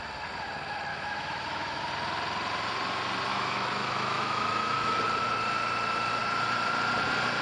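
Kawasaki Ninja 250R's parallel-twin engine accelerating out of a left turn, its note rising slowly and steadily and growing louder as the bike gathers speed, with a rush of wind noise on the bike-mounted camera.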